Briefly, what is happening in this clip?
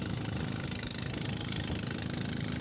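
Motorized outrigger boat's engine running steadily while under way, with water rushing and splashing along the hull.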